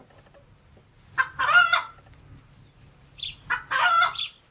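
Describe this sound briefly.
Chickens, a rooster and hens.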